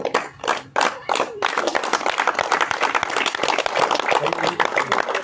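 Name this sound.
applause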